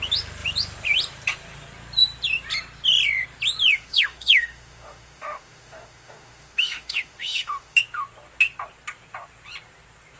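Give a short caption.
Black-winged myna (jalak putih) singing a run of quick whistled notes that sweep up and down, mixed with sharp chattering clicks, in bursts with short pauses.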